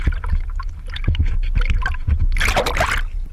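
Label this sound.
water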